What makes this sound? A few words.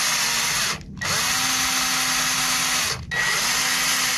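cordless drill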